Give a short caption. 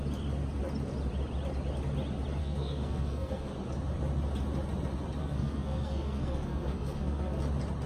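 Steady outdoor city ambience: a constant low rumble with an even hiss over it.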